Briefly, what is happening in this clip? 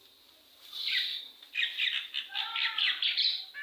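Small birds chirping: a few separate chirps.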